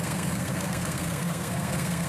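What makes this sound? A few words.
combine harvester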